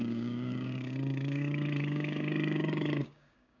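A man's voice making one long, low, drawn-out mocking noise with his tongue out. The pitch holds nearly steady and steps up slightly about a second in, and the noise cuts off after about three seconds.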